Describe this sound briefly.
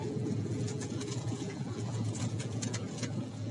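Passenger jet cabin noise heard from a window seat while the airliner moves on the ground: a steady low engine hum, without any surge.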